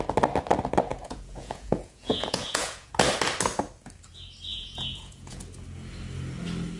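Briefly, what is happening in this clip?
Clear plastic storage box and the rolls of washi tape inside it being handled: a busy run of plastic clicks and rattles as the box is opened and the tapes are shifted, easing into quieter handling over a steady low hum. A few short high chirps come through now and then.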